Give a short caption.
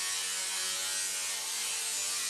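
DeWalt angle grinder with a metal cutoff wheel cutting through a corrugated steel roofing panel: a steady, harsh grinding with the motor's pitch wavering under load.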